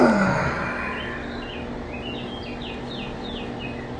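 A man's voiced sigh as he stretches, falling steeply in pitch over about half a second. It is followed by a bird chirping a quick run of about six short, high, falling notes.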